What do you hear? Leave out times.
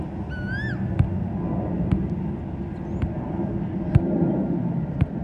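Distant jet rumble of an Airbus A320's CFM56 engines passing overhead.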